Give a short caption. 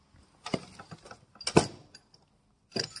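Sharp metallic clicks and clinks of hands handling the hose and cable fittings on a fiber laser cutting head.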